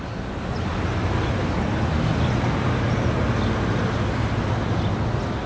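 Street traffic: a steady low rumble of a city bus and passing cars.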